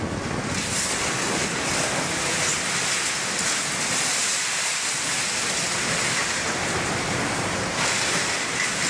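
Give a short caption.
Caterpillar 352 demolition excavators working: diesel engines running under load while a grapple picks up and moves debris and scrap, with a dense, steady din of engine noise and rattling rubble.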